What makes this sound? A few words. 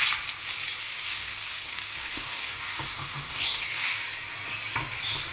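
frying flatbread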